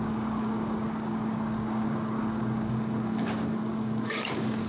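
Thick meat curry frying down and sizzling in an open aluminium pressure cooker, with a steady hum underneath; the masala is just starting to stick to the bottom. A faint click comes about three and a half seconds in, then a sharp metallic clink just after four seconds.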